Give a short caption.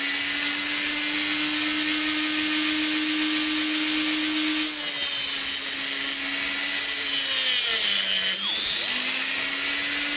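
Sturm rotary tool mounted in a lathe toolpost.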